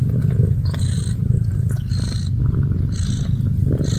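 Abyssinian cats purring steadily while their kittens nurse: a low continuous rumble, with a soft hiss that comes back about once a second.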